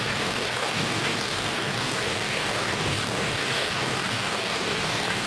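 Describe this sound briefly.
Steady rush of flowing water.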